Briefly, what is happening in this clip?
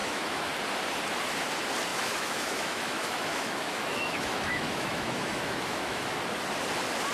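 Wind buffeting the microphone for a moment.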